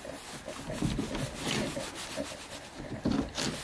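Irregular rubbing and scuffing against wood, with a few sharper knocks, the strongest about two thirds of a second and a second and a half from the end.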